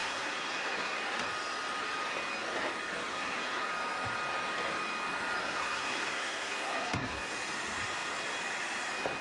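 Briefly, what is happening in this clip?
Lubluelu Mate 40 cordless stick vacuum running steadily while vacuuming a floor: a loud suction rush with a thin steady whine over it. A few sharp clicks and knocks are heard.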